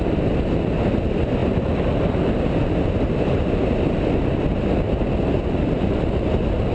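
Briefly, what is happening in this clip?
Airflow buffeting the microphone of a paraglider's harness-mounted camera in steady gliding flight: a loud, even, low rumble of wind noise.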